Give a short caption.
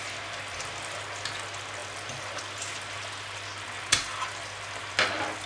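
Hake steaks sizzling steadily in a frying pan of oil and cockle broth, with sharp clicks of metal tongs against the pan as the steaks are turned over.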